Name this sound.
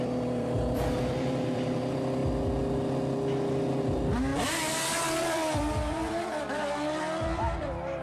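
motorcycle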